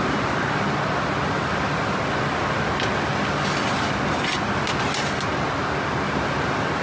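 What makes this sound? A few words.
background noise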